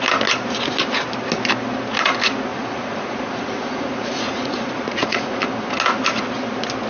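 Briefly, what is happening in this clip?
A 1/4-inch corner rounder punch clicking as it cuts the corners of a thin plastic cutting-mat sheet.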